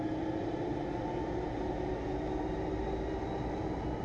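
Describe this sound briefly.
VAL 208 rubber-tyred automatic metro train running through a tunnel.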